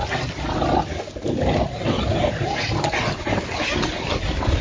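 A French bulldog and an English bulldog breathing noisily and grunting as they chase soap bubbles, in short irregular bursts.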